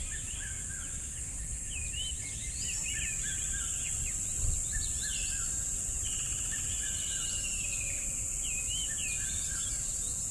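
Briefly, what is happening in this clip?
A steady, high-pitched chorus of tropical crickets, with birds chirping and whistling over it again and again.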